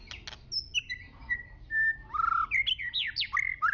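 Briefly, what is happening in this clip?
White-rumped shama singing.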